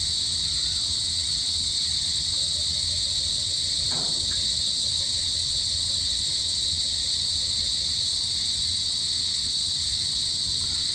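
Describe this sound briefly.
Evening chorus of crickets and other insects, a steady high-pitched trilling, over a faint low rumble, with a few short faint chirps scattered through it.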